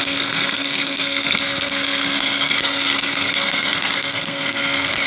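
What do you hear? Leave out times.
Stick (shielded metal arc) welding.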